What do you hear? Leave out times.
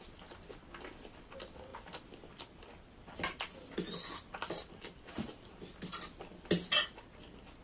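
Close-up eating sounds: chewing mouthfuls of spicy ramen noodles, with several longer noisy bursts and a few sharp clinks of a metal fork against the plate.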